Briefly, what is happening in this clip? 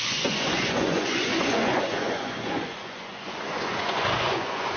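Mountain bikes rolling down wooden ramps and dirt make a steady rushing noise, with wind on the microphone.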